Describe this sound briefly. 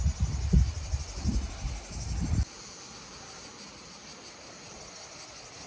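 Steady high-pitched insect chorus with a fine, rapid pulsing.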